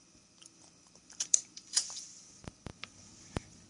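A baby's wet mouth smacks and lip clicks while eating from a spoon, a quick cluster near the middle, followed by a few short, sharp knocks.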